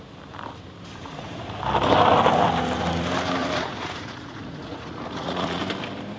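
Car engine running as the car moves over gravel, with tyre and engine noise. The sound swells loudly about two seconds in, then swells again more faintly around five and a half seconds.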